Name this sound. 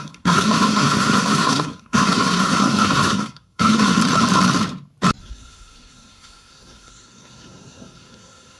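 food chopper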